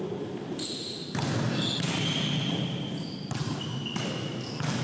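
Volleyball rally on a wooden gym floor: several sharp hits of the ball, the loudest about two seconds in, with short high squeaks of sneakers on the court, echoing in the gymnasium.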